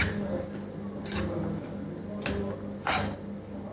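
Steel spoon scraping and clinking against a steel bowl as it stirs a wet mix of grated raw potato and soaked sago pearls, four strokes.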